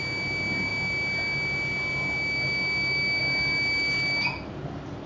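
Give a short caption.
Electrosurgical unit's activation tone.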